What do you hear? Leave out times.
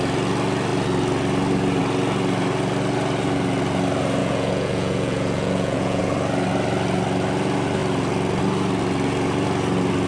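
Walk-behind petrol rotary lawn mower running at a steady engine speed while it cuts grass.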